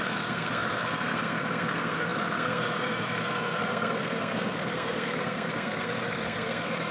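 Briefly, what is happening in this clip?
3D-printed model IS-1 tank driving over grass: a steady mechanical running sound with a held whine, slowly fading as the tank moves away.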